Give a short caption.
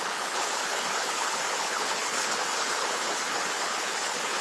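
Steady rush of water from a nearby waterfall and stream.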